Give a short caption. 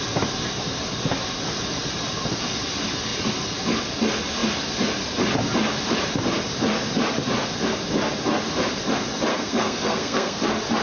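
BR Standard Class 9F 2-10-0 steam locomotive working a train, heard from a carriage window: a steady rush of exhaust and running noise, with occasional clicks of wheels over rail joints.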